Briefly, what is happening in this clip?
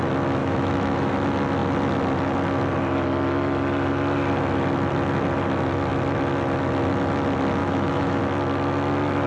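Paramotor engine and propeller running steadily in flight, a loud even drone.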